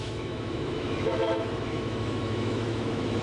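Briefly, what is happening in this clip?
Diesel road locomotive passing at low speed.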